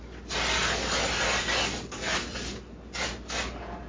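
Aerosol cooking spray hissing as a baking dish is greased: one long spray of about a second and a half, then several short bursts.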